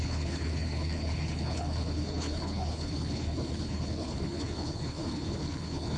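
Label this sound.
air compressor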